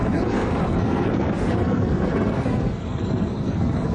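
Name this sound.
wind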